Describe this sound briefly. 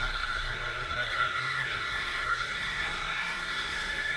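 Go-kart engine heard from the driver's seat at racing pace.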